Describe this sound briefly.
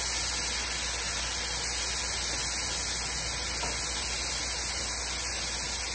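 Raw chicken tenders sizzling in hot oil in a frying pan.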